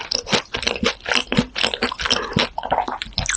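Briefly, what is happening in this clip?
Close-miked eating sounds.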